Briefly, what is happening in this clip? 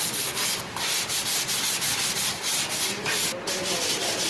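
Hand sanding of a dry, unfired ceramic wash basin.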